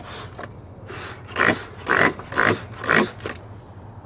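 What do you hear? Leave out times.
Hand trigger spray bottle squirting a cleaning mix onto a vinyl golf cart seat.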